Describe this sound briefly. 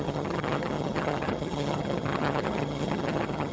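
Loud, steady wind rush buffeting the microphone of the camera on a Bixler electric RC plane in flight, with the plane's electric motor and propeller running under it.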